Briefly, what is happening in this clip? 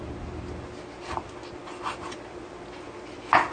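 Kitchen knife cutting a peeled tomato on a wooden cutting board.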